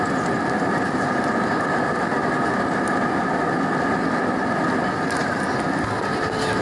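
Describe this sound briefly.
Jet airliner's engines and airflow heard from inside the cabin as the plane rolls out after landing: a steady loud rush with a few held whining tones.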